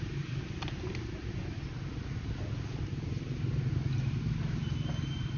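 Steady low rumble, with a few faint clicks about half a second in.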